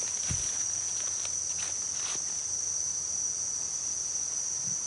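A steady, high-pitched drone of forest insects, with a few faint crackles of footsteps in dry leaf litter.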